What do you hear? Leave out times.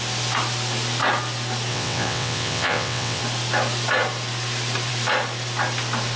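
Sliced button mushrooms and green pepper sizzling in butter in a sauté pan, stirred with a wooden spoon that knocks and scrapes against the pan now and then.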